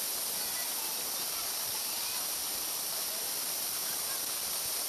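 Steady rush of falling and flowing water from Erawan waterfall's second-tier cascade into its pool: an even, unbroken hiss.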